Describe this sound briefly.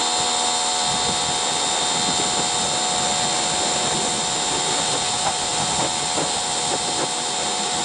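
Gerni electric pressure washer running: a steady motor whine over the hiss of the water jet.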